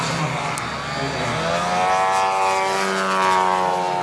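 Engine and propeller of a radio-controlled scale PZL Wilga tow plane in flight. The pitch climbs over the first few seconds, then holds steady.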